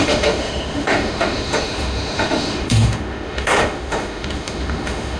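A few sharp clicks and knocks of an aluminium pot being set on a gas stove and handled at the burner, with the loudest knock about two and a half seconds in.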